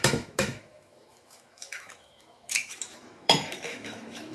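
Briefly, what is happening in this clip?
Eggs being cracked into a glazed earthenware bowl: a series of sharp knocks of eggshell on the bowl, some coming in quick clusters.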